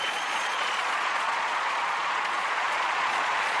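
Crowd applause that swells in, holds steady and cuts off abruptly, with a brief whistle in the first second.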